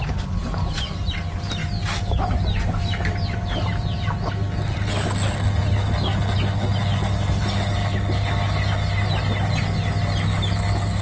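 Corded electric hair clippers run with a steady hum as they trim a beard close, under a continual clucking and chirping of chickens.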